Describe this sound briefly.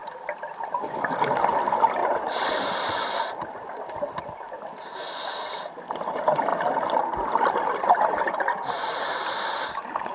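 Scuba diver breathing through a regulator underwater.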